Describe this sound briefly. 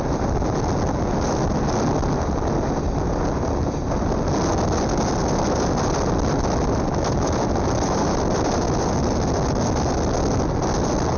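Steady wind rush over the microphone and road noise while riding a motorcycle, with no distinct engine note standing out.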